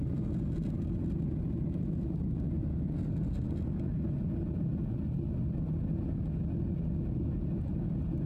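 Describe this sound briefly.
Steady roar of a Boeing 737-800's jet engines and rushing air, heard inside the passenger cabin during the climb after takeoff.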